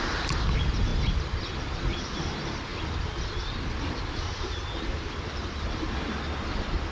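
Steady rushing noise of the fast-flowing, flood-swollen Wang River, heaviest in the low end, with faint bird chirps above it. The sound cuts out for a moment just after the start.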